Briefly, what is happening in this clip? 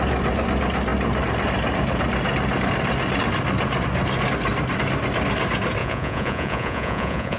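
Diesel engine of an XCMG XE60DA midi excavator running.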